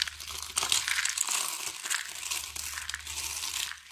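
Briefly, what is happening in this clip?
Thin, brittle slices of dry bar soap being squeezed and crushed by hand: dense crunching and crackling in three bursts separated by brief silences, each of the first two starting with a loud crack. The last burst is softer, as the soap crumbles and is rubbed between the fingers.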